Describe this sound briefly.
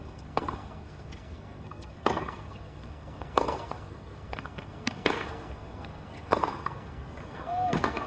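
Tennis rally.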